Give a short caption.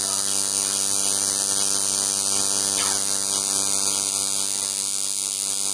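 Electric tattoo machine buzzing steadily as it inks a dog's ear.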